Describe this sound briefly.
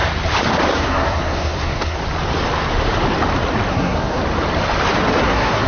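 Ocean surf washing in repeated swells.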